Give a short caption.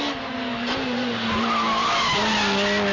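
Rally cars driven flat out through corners one after another, engines revving high and dropping at each gear change, with tyres sliding on the loose, muddy surface.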